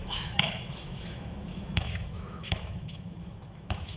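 A basketball bouncing on a concrete court: four sharp, unevenly spaced bounces.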